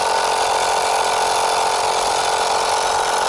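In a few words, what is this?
air compressor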